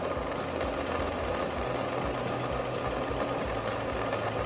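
MAPP gas hand torch burning with a steady hiss, with a fast, even flutter of about six beats a second.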